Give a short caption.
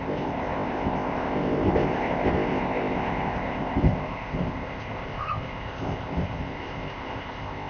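An electric commuter train running at speed, heard from inside the car: a steady rumble with a faint steady high whine.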